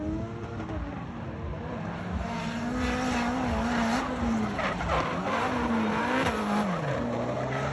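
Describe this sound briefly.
Drift cars sliding through a corner, their engines revving up and down again and again as the throttle is worked, with tyre squeal from the sliding tyres.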